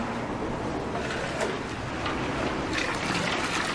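Liquid poured from an aluminium pot into a large copper halwa cauldron: a steady splashing hiss that grows louder about three seconds in.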